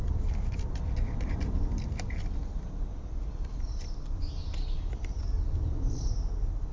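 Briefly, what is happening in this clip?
A steady low rumble.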